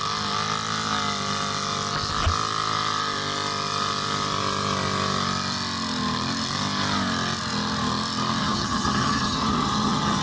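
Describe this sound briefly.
ATV engine running while being ridden, with a steady high-pitched whine.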